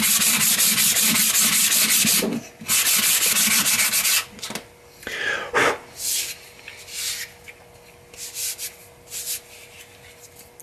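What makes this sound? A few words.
sandpaper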